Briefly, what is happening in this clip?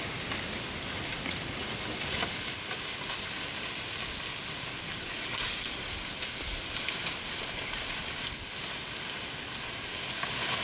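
A steady high-pitched hiss from the forest, with scattered sharp cracks and snaps as a herd of Asian elephants feeds on bamboo.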